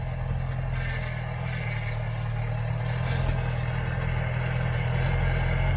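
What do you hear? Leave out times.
Engine of a lifted Toyota Hilux pickup running at low revs as it crawls down a steep dirt slope toward the microphone, growing louder as it nears; the engine note drops just before it passes.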